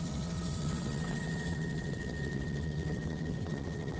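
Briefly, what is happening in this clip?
Helicopter engine and rotor noise heard from inside the cabin in flight: a steady loud drone with a steady high whine over it.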